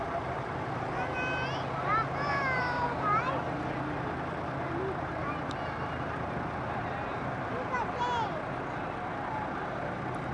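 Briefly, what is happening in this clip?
Vintage lorries' diesel engines running slowly, a steady low hum under open-air background noise, with a few snatches of nearby voices.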